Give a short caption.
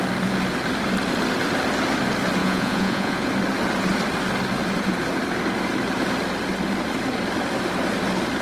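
Motorboat under way: its engine runs with a steady low drone beneath the rush of water along the hull.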